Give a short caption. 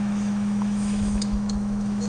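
Light metallic handling on a manual lathe while a part in the chuck is tapped by hand.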